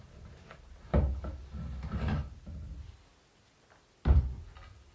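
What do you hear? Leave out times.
Hands handling a plastic bottle of white glue against an old chestnut-wood table top.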